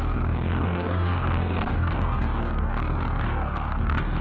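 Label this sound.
ATV engine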